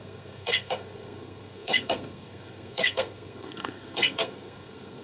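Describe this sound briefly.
Plastic navigation button on a Toguard H85 trail camera clicking as it is pressed repeatedly to scroll through the settings menu.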